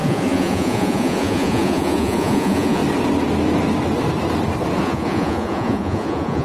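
Berlin U-Bahn U9 train pulling out of an underground station, with a steady loud rumble of wheels and motors that eases slightly as the last car clears the platform about five seconds in.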